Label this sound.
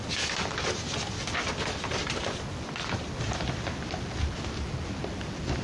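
paper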